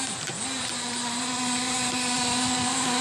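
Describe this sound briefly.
Small nitro engine of an Ofna RC truck running.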